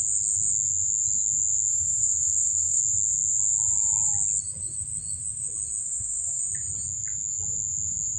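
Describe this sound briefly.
A steady, high-pitched chorus of insects droning without a break.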